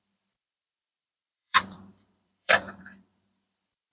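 Two sharp clicks about a second apart as Lincoln cents are handled, a coin set down or tapped against a hard surface.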